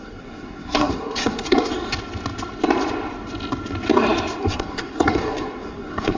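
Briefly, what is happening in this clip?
Tennis ball being hit back and forth in a rally.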